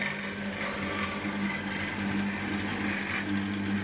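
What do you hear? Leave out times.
Wood lathe running with a steady motor hum while a turning gouge shaves a spinning ash bowl blank, a continuous rasping cut.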